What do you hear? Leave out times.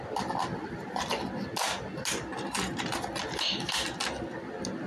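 Irregular sharp plastic clicks and clacks from a plastic toy pistol and its parts being handled.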